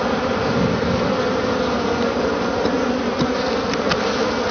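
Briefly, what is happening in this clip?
A colony of wild honeybees buzzing in a steady hum as their nest is cut open.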